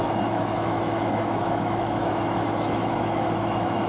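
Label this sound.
jet engine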